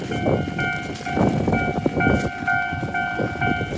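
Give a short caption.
Level-crossing warning bell ringing in steady pulses while a Tsugaru Railway diesel railcar approaches.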